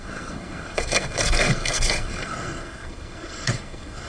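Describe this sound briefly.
Knife and fork cutting steak on a plate, with scattered sharp clinks and scrapes.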